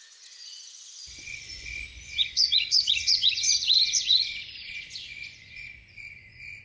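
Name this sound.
bird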